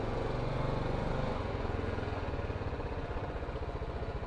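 BMW G310GS's single-cylinder engine running as the motorcycle rolls slowly. About one and a half seconds in, the engine note drops to a lower, even pulsing beat.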